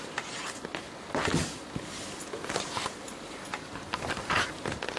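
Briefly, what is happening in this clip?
A cat pawing and scrabbling on a wooden floor: scattered light taps and clicks with soft rustling between them.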